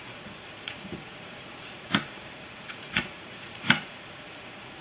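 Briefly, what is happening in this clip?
Knife slicing a banana held in the hand, with faint, irregular soft clicks and taps as the slices are cut and drop onto the cookies in a glass dish.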